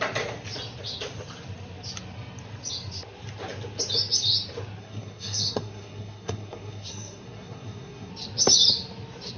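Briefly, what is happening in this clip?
Small birds chirping in short bursts several times, over a steady low hum and a few light taps and clicks of handling.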